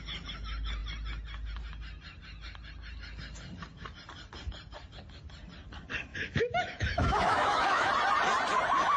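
Laughter: quiet, rapid breathy snickering, then loud laughter breaking out about six and a half seconds in.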